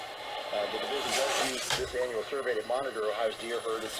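An AM broadcast voice playing through the Sangean PR-D6 portable radio's small speaker. It sounds thin and tinny over a steady hiss of static, with one sharp click about two seconds in.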